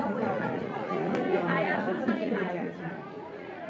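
Overlapping chatter of several visitors' voices, continuous and a little quieter near the end.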